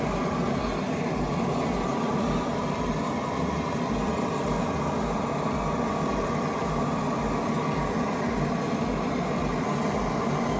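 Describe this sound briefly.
Stick welding a mild steel plate to a cast iron brake drum with nickel-iron 55 rod (ENiFe-CI), the arc running steadily, over a steady machine hum.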